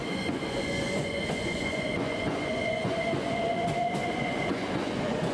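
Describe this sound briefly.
Hankyu 9300 series electric train pulling away.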